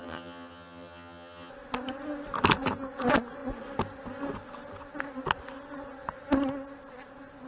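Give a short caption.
Honey bees buzzing around an open hive: a steady hum, with single bees' buzz bending in pitch as they fly close past.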